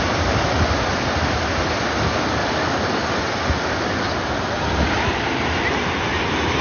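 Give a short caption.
Ocean surf breaking and washing onto a sandy beach, a steady rush, with wind rumbling on the microphone.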